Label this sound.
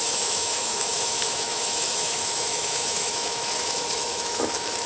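frying food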